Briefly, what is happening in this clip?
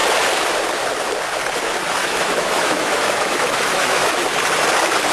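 Steady churning and splashing of water as a mass of yellowtail thrash at the surface of a net pen at feeding.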